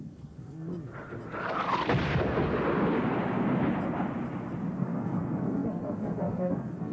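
An artillery shell explodes about one and a half seconds in, followed by a long rolling rumble that slowly fades away. Faint voices can be heard underneath.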